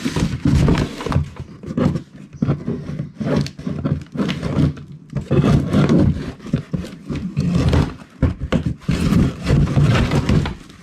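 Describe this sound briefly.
Box cutter slitting the packing tape along a cardboard shipping box.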